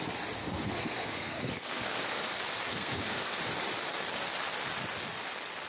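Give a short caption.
Rushing floodwater and rain, with wind buffeting the microphone.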